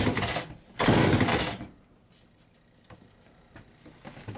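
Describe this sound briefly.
Remington SL-11 A two-stroke chainsaw being pull-started.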